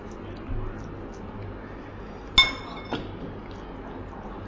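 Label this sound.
glass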